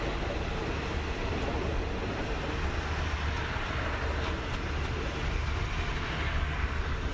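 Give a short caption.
Road traffic driving across a railway level crossing: cars and a motorcycle passing over the tracks with a steady rumble.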